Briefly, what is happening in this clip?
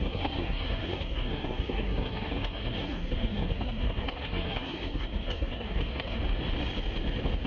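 GO Transit commuter train of bilevel coaches pushed by an F59PH diesel locomotive, rushing past close by with wheels clicking over the rail joints.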